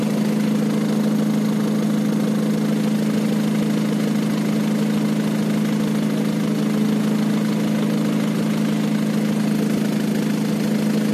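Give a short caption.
BharatBenz 1215 truck's four-cylinder diesel engine idling steadily.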